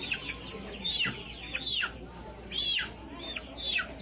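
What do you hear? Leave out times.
Live chickens clucking and squawking.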